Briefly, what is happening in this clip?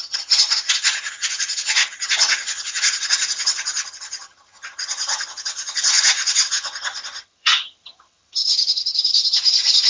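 Drawing strokes rubbing and scratching across paper, quiet, in long runs broken by short pauses.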